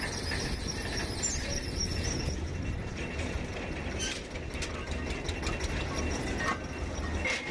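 Borewell drilling rig running, its engine a steady low drone, with high metallic squealing from the rig's hoisting gear and cable. A few metallic clicks come about halfway through, and a steady high ringing tone sets in near the end.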